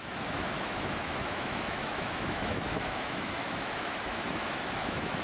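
A steady rushing noise with no pitch or rhythm, starting abruptly just after the beginning and holding level throughout.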